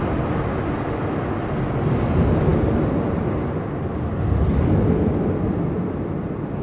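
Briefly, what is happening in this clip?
Designed slow-motion sound of a rifle shot through a suppressor.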